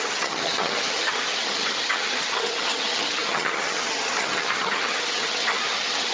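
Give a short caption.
Four-lane shot glass filling machine running: a steady, loud mechanical din of hissing and many small metallic clicks and clatters over a low steady hum.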